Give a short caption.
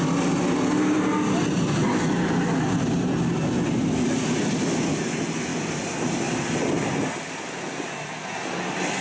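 Engines of a pack of dirt-track race trucks running at a slow pace speed as they roll past in formation, several engine notes rising and falling against one another.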